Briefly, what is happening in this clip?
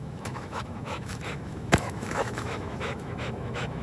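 A dog panting steadily, with a few sharp metallic clinks from its chain and collar hardware.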